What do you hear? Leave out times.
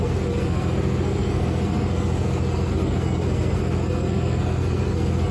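A riverboat's engine running steadily, heard on board as a constant low drone.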